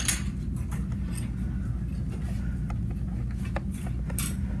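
Steady low electrical or room hum, with a few faint light ticks and scratches of a pen on paper.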